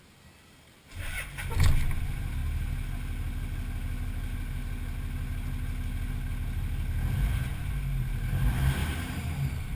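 Toyota Land Cruiser HDJ80's turbo-diesel straight-six cranking and catching about a second in. It flares up loudly once, then settles into a steady idle with a low rumble, swelling slightly near the end.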